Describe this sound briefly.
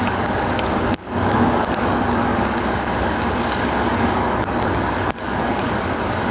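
Steady road and tyre noise of a car driving on a mountain road, with a low steady engine hum underneath. The level drops for an instant several times.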